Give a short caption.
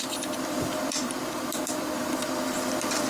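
Small hard plastic LEGO pieces clicking and tapping as they are handled and pressed onto a model, a few sharp clicks spread apart.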